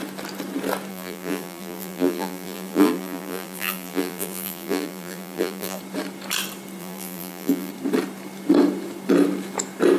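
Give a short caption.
Close-miked chewing of a crisp waffle cone: irregular crunches and small crackles, with a few louder sharp cracks, over a faint steady low hum.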